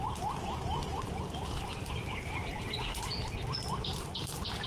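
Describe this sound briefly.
Stick broom sweeping dry leaves across stony ground onto a smouldering leaf pile.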